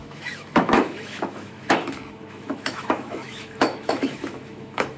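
A carpet-cleaning machine's high-pressure hose being uncoiled and laid out by hand: a run of about ten irregular sharp knocks and clinks, the loudest about a second in.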